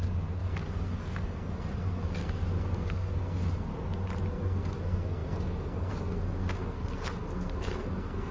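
A steady low rumble, with the footsteps of a person walking, about one and a half steps a second.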